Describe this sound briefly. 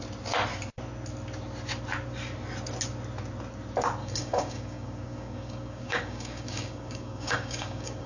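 Kitchen knife dicing bell pepper, carrot and tomato on a wooden cutting board: irregular light taps of the blade on the board.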